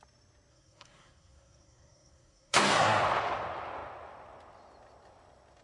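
A single gunshot about two and a half seconds in, sudden and loud, with a long echo that dies away over about three seconds. It is fired at a spotlighted hog and drops it on the spot. Insects buzz steadily and faintly before the shot.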